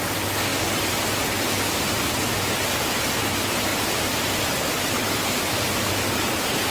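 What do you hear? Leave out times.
Heavy rain falling steadily on foliage, paving and water, with runoff pouring off a roof edge.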